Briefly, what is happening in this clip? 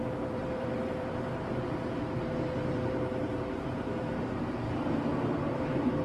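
Steady hum of belt-driven shop machinery running, with a constant whine over a low rumble.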